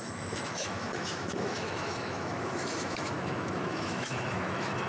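A few light clicks and taps over faint steady background noise, most of them clustered in the first second and a half, with two more later.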